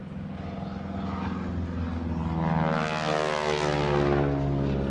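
Piston engine and propeller of an aerobatic biplane flying a vertical climb, growing louder to a peak about three seconds in, with its pitch dropping as it passes.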